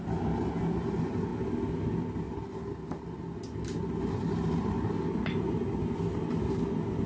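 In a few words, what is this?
forge burner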